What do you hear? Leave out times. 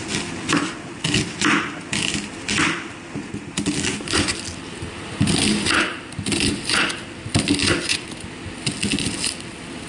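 Kitchen knife chopping an onion on a wooden cutting board.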